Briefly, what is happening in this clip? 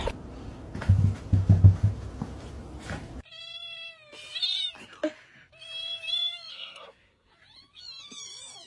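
Kittens mewing.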